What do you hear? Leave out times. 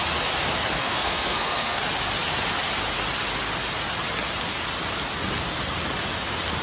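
Heavy rain and hail falling on an asphalt street, a steady hiss.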